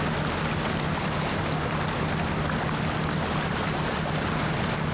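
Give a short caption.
A passing general cargo ship's diesel engine makes a steady low drone with a fast, even pulse. It sits over a constant hiss of wind and water.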